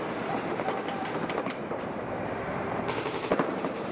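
Paintball markers firing rapid strings of shots, a dense rattle of pops that grows sharper about three seconds in.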